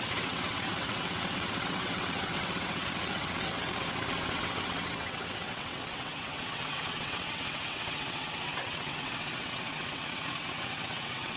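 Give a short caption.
Large band saw running while a wooden slab is fed through its blade: a steady, loud machine hum with a dense hiss of cutting.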